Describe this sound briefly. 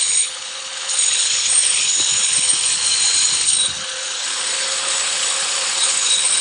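Handheld power grinder sharpening a steel garden tool: a steady high motor whine under a harsh grinding hiss of wheel on metal.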